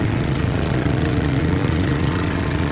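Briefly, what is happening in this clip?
ATV engines running steadily under load as they push through deep muddy water, the nearest being the Honda quad the rider is on, with water churning and splashing around the wheels.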